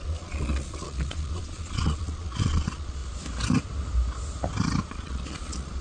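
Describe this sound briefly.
Ragdoll cat purring softly and steadily, a contented purr.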